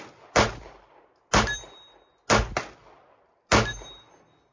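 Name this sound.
gunshot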